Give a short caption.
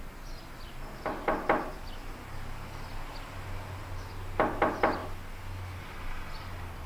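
Knuckles knocking on a wooden front door with glass panes.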